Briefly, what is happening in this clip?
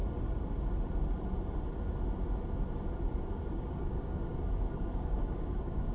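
Steady low rumble of a car driving on a paved road, heard from inside the cabin.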